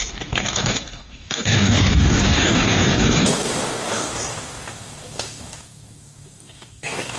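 A person jumping into a pond: a sudden loud splash about two seconds in, then the water churning and slowly settling.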